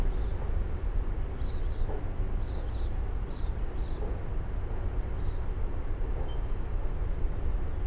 Niederaußem, Auenheim - alongside power plant
slow walk alongside the Niederaußem power station, ambience, plant hum, almost no people or cars on this tuesday morning.
(tech: SD702, DPA4060)
Bergheim, Germany, 3 April 2012, 09:30